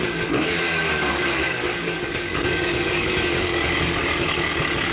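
Honda ATC three-wheeler engine running steadily at idle just after starting.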